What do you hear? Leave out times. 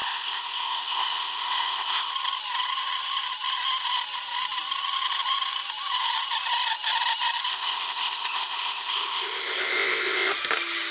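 A few light knocks of a steel bar being handled.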